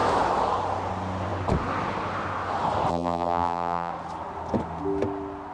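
A car's rear door shut with one sharp thud about one and a half seconds in, followed by fainter clicks near the end as the driver's door is opened.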